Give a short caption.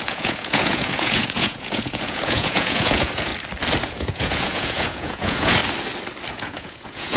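Yellow plastic mailer bag crinkling as it is torn open by hand, with the printed wrapping around folded clothes rustling as they are pulled out.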